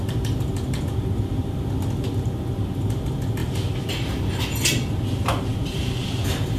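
Computer keyboard keys clicking irregularly as someone types, with a few louder scrapes around the middle, over a steady low hum.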